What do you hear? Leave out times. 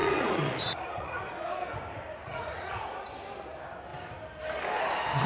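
Basketball dribbled on a hardwood gym floor during play.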